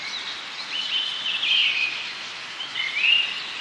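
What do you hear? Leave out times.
Birds singing.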